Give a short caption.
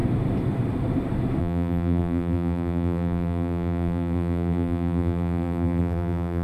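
Steady cabin noise inside a Boeing 767-300 airliner on its descent toward the runway.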